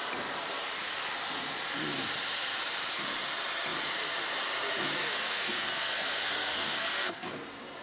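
Steam locomotive FS 740.278 (an Italian class 740 2-8-0) hissing loudly and steadily as steam escapes low at the front, from the cylinder drain cocks. The hiss cuts off abruptly near the end.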